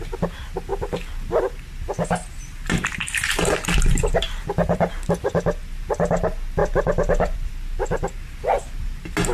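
White domestic duck giving a string of short quacks, about one every half second, while dabbling its bill in a bowl of water. The quacks mix with splashing and bill-slurping, busiest around three seconds in and again near the end.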